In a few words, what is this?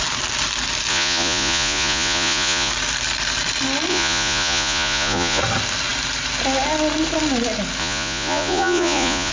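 frying food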